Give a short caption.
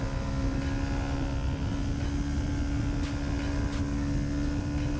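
Yamaha MT-125's single-cylinder engine through an Arrow exhaust, held at steady revs while riding.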